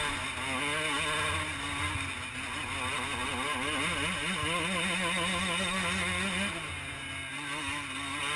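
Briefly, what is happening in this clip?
Dirt bike engine under way, its pitch climbing and falling as the throttle is rolled on and off and the gears change, with wind rushing over the helmet-mounted microphone.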